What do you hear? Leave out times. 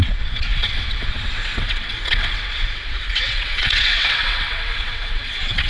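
Ice skate blades scraping and carving the ice, heard from a helmet camera, over a low rumble of movement and wind on the microphone.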